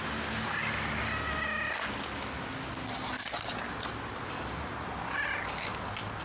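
Tabby cat meowing twice, the first call the longer, with a sharp click about two seconds in and a brief scuffing noise about three seconds in.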